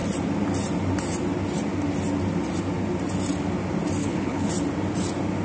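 Vegetable peeler scraping the skin off a raw potato in quick strokes, a short rasping hiss about twice a second.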